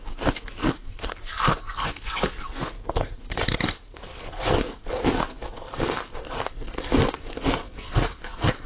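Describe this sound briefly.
Teeth biting into and chewing a disc of refrozen foam ice.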